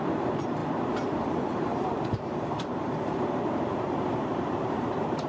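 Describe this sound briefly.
Steady cabin noise of a Boeing 737-800 in flight, a constant even rush of air and engine noise, with a few faint clicks.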